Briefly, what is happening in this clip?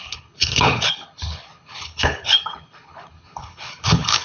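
Cleaver chopping a bitter melon on a thick wooden chopping block.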